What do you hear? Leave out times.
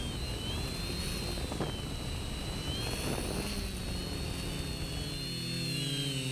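Cinetank Mk2-L quadcopter's electric motors and propellers heard from the onboard camera.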